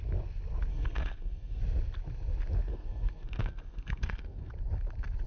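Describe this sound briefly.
Whitewater of a small breaking wave rushing and splashing around a surfboard as it is caught and ridden, with spray striking close to the microphone in many sharp hits. A constant low wind rumble on the microphone underlies it.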